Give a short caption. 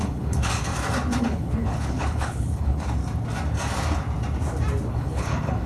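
Two men straining against each other in an arm-wrestling hold: low grunts and breaths now and then, with scattered rustles and clicks, over a steady low hum.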